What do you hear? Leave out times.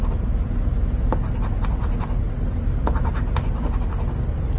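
A large coin scratching the coating off a scratch-off lottery ticket, in quick short strokes that make scattered scrapes and small clicks, over a low steady hum.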